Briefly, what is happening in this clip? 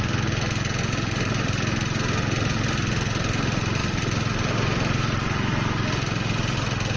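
Motor-driven sugarcane juice press running steadily, its rollers crushing cane stalks being fed through.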